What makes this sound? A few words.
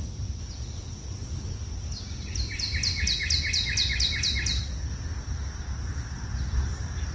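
bird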